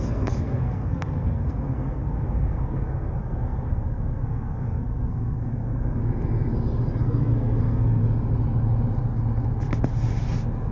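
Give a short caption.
Steady low rumble of road traffic and an idling vehicle heard from inside a car cabin, with cars crossing in front.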